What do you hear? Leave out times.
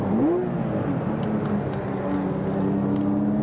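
Porsche GT3 RS flat-six engine heard from inside the cabin at track speed. Its pitch climbs slowly as it pulls and drops at each lift or shift.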